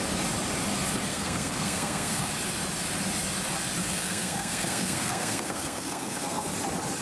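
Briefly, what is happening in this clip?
LNER B1 4-6-0 steam locomotive 61306 Mayflower working a train past, with a steady hiss of steam and running noise throughout.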